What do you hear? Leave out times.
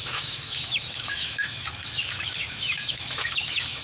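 Chickens clucking and chicks peeping throughout: many short, falling peeps. Now and then a metal spoon clinks against a ceramic bowl.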